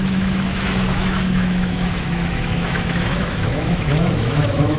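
A boat motor hums steadily, then from about four seconds in its pitch wavers up and down as the throttle changes, over wind on the microphone and small waves on the shore.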